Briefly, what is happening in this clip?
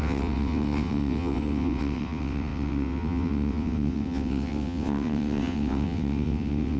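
Hidromek HMK 140LC excavator's diesel engine running steadily under hydraulic load as it digs, with scattered short knocks from the bucket working among soil and rocks.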